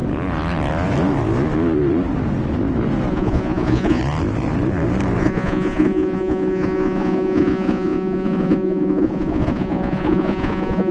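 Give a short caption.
Motocross bike engine heard close up from onboard, revving hard and easing off again and again with the throttle and gear changes.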